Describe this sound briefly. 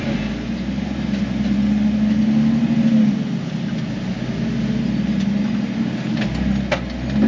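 Jeep Wrangler engine heard from inside the cab, crawling up slickrock at low speed. Its pitch rises and falls as the throttle is worked.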